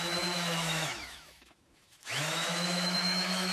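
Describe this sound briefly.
Random orbital sander sanding a wood panel with epoxy inlays.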